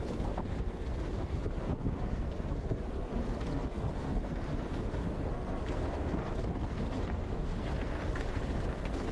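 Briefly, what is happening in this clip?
Steady, loud wind buffeting the microphone, a dense low rumble that holds without a break, as from riding into the airflow.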